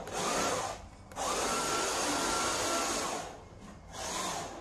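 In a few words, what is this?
RC car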